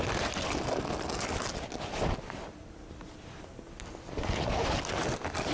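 Irregular rustling and crinkling close to the microphone as an angler handles his fishing tackle, quieting briefly in the middle, with a single sharp click about three and a half seconds in.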